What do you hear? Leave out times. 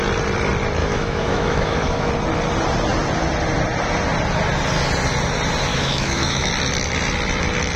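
Engine of a moving road vehicle running steadily, with rushing road and air noise, heard from the vehicle itself.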